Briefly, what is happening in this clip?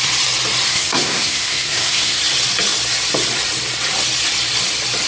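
Ground meat sizzling steadily as it fries in a pan on a gas stove, stirred with a wooden spatula, with a few short knocks of the spatula against the pan.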